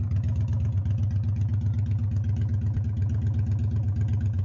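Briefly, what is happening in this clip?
Kawasaki Vulcan 800 Drifter's V-twin engine idling steadily, with a fast, even low pulse.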